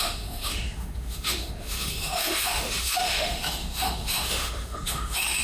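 Latex modelling balloon being twisted by hand, giving scattered short squeaks and creaks.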